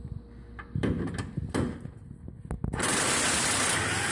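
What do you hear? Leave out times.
A few sharp knocks.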